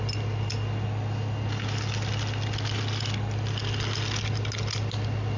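Light clicks and rattles of toy trains being pushed by hand along a wooden track, over a steady low hum.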